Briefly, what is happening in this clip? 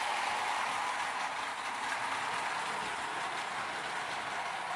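Marx O-27 tinplate streamlined toy train running on three-rail track: a steady clattering whir of the locomotive's geared motor and its wheels on the tin rails.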